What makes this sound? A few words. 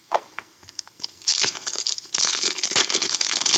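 foil pack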